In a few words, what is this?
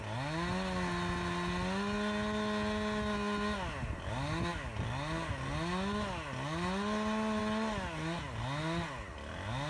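chainsaw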